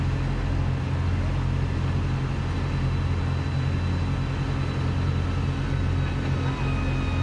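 Pulling tractor's engine running flat out under heavy load as it drags the weight-transfer sled down the track, a steady low drone with a faint high whine over it.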